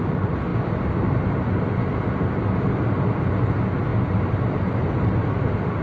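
Steady road and engine noise heard inside the cabin of a car cruising along a highway, a low, even rumble with no changes.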